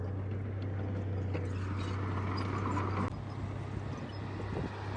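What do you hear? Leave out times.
Small crawler bulldozer's diesel engine running steadily with a deep hum while it pushes rocky dirt, with scattered clicks and scraping from the tracks and stones.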